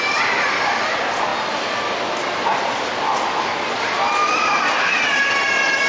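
Hubbub of a busy indoor public space: scattered, indistinct voices echoing in the hall, with high-pitched voices calling out, louder in the second half.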